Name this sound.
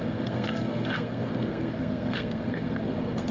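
computer mouse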